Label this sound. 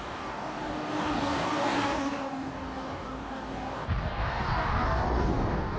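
road traffic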